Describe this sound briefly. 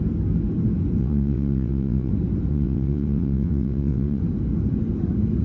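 Inside the cabin of a Boeing 737 on its landing rollout: a deep, steady rumble of the engines and the wheels on the runway, slowly growing quieter as the airliner slows.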